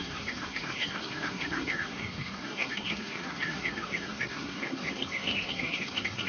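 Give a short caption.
Steady rush of waterfall water with many small birds chirping over it in quick, high, short notes.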